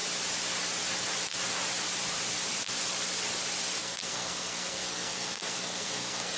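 Steady hiss with a faint low hum from the recording chain, broken by a short sharp click at very regular intervals, about one every second and a half.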